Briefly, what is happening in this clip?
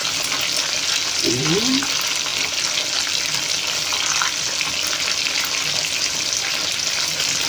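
Chicken wings shallow-frying in hot oil in a pan: a steady sizzle full of fine crackles and pops.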